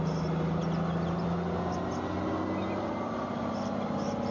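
Concrete mixer truck's diesel engine running steadily, with a low hum that steps slightly lower in pitch about two seconds in.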